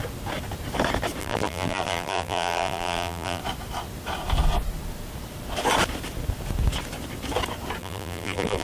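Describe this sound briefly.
Small hand-work noises on a workbench: scattered clicks and taps.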